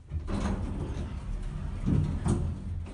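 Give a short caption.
1980s Dover elevator's sliding doors opening at the landing.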